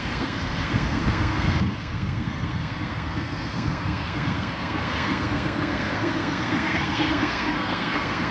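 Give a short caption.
Steam locomotive hauling a train away, its exhaust working hard and fading with distance.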